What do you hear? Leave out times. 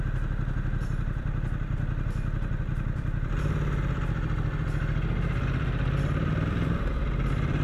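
Ducati XDiavel's 1262 cc V-twin running steadily at low revs.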